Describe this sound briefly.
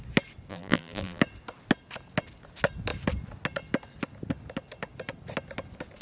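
A basketball being dribbled on asphalt.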